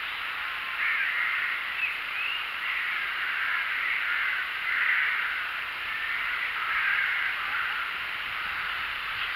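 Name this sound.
bird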